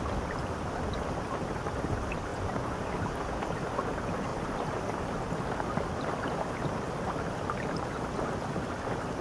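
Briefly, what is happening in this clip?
Shower head spraying water onto tiled walls and the floor of a bathtub: a steady, unbroken rush of falling water, mostly low in pitch.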